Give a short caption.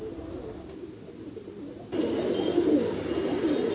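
Many pigeons cooing at once, a dense low murmur of overlapping coos.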